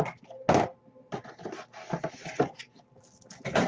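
Plastic wrapping on a box of trading cards crinkling and rustling as it is pulled off and crumpled, with two louder crackles, about half a second in and near the end.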